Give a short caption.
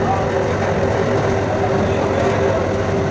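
Electric motor of a baati dough-ball-forming machine running steadily, a constant hum with mechanical whirring from its roller drive.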